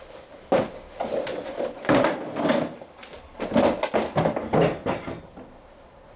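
A run of irregular knocks and clatters, as of household things being handled and cupboards or drawers being knocked. They come in clusters from about half a second in until nearly five and a half seconds in, the loudest around a second, two and four and a half seconds in.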